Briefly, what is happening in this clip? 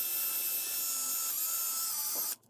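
Cordless drill spinning a wire wheel against the AMC 20 differential housing's cover mating surface, scrubbing off old gasket material and silicone. A high-pitched whine that stops and starts several times.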